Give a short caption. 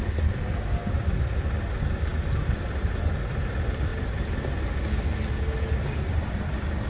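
Steady low background rumble of outdoor ambience, with no clear bird call.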